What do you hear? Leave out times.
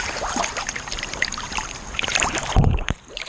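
Water splashing and sloshing as a dog wades through a shallow creek, picked up by a camera strapped to her back.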